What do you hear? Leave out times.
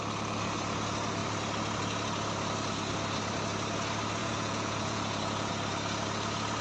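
Swaraj 742 XT tractor's diesel engine running steadily under way, heard from the driver's seat.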